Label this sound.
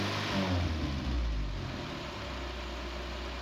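car engine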